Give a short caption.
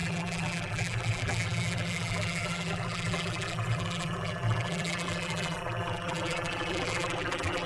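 Antique tractor engine idling steadily and loud.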